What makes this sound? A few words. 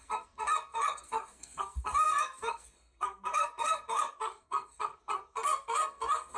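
chicken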